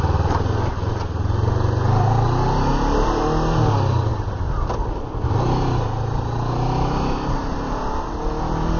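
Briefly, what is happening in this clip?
Sport motorcycle's engine running under way, its pitch rising again and again as it accelerates through the gears and dropping as it shifts or slows.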